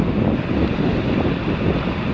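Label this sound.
wind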